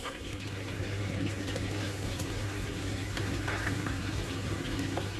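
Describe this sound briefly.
Whole spices and green chillies sizzling in hot oil in a pressure cooker.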